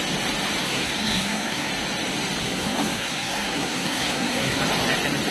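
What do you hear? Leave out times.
Steady hiss and splatter of a high-pressure water jet spraying onto a tractor's wheel and body.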